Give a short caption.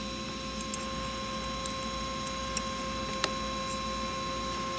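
Small brass fittings and lens parts being handled and fitted into a tube.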